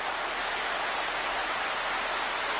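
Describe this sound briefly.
Steady rain falling, an even hiss that keeps up without a break.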